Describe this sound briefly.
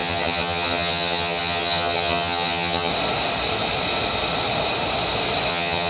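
F-35 fighter's Pratt & Whitney F135 turbofan running steadily while the jet stands parked: a loud, even jet noise with several high steady tones.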